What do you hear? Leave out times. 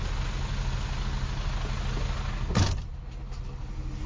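Mercedes-Benz Actros truck's diesel engine running steadily while driving.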